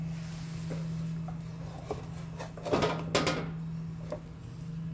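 Glass whisky bottle handled and lifted out of its cardboard presentation box: a few light knocks and a short scraping rustle about three seconds in, over a steady low hum.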